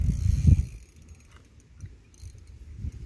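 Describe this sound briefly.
Spinning reel's drag buzzing as a big peacock bass pulls line off against it.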